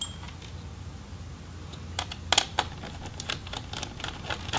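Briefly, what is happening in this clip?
Small Phillips screwdriver backing out the motherboard screws of an MSI GL62M laptop: runs of quick clicks and small taps, in several bursts.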